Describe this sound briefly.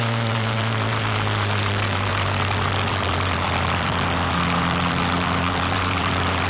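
Roadwin 125 cc motorcycle engine under way, heard from a camera mounted on the bike, over steady wind rush.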